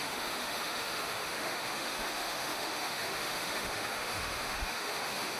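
Water rushing steadily along a water slide during a ride, with a short low bump about four seconds in.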